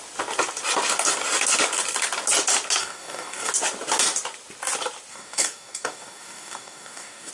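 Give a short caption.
Scissors snipping through a hard plastic clamshell blister pack, with the stiff plastic and its cardboard insert crackling and rustling as hands pull it apart. The clicks and crackles come irregularly, with a few sharp, loud snaps.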